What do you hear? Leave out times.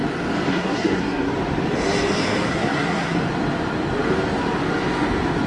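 An Alstom Citadis tram rolling along its rails and passing close by, its electric drive giving a steady whine over the rumble of the wheels.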